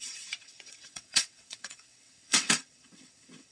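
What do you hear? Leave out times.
Plastic CD jewel case being handled and closed: a string of light clicks and taps.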